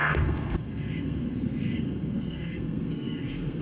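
Crow cawing, its last loud caw cutting off under a second in, followed by fainter short bird calls repeating about once a second.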